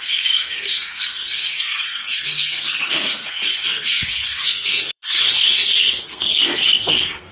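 A flock of budgerigars chattering, many birds chirping and warbling at once in a busy, continuous stream.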